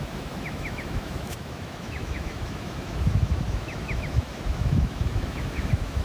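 Outdoor bush ambience: a steady rushing hiss with low rumbling gusts of wind on the microphone, and a bird repeating a short call of three quick falling notes every second or two.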